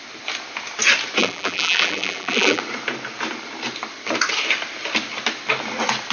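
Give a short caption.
Fingers working at the plastic bottom cover of a Lenovo ThinkPad A485 laptop.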